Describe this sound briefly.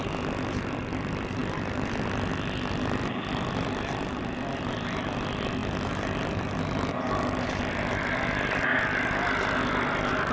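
Steady drone of a distant aircraft engine, with a low hum and outdoor background noise.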